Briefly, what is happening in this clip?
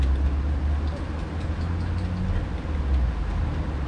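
Distant thunder.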